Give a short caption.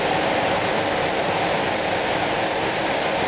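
Steady rushing air in a spray-painting booth: compressed-air spray guns misting the chrome solution over the booth's ventilation. The hiss holds at an even level without a break.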